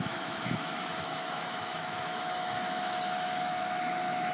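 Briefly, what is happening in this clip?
A steady mechanical hum with one constant tone, over an even wash of outdoor noise, with a few faint clicks scattered through.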